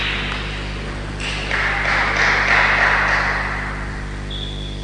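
Table tennis hall ambience between rallies: faint taps of celluloid table tennis balls over a steady hum, with a hiss of hall noise that swells about one and a half seconds in and fades again.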